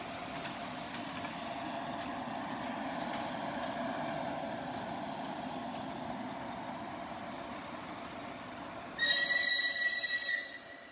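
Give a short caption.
ChS4 electric locomotive rolling slowly past with a steady rumble and a thin steady whine.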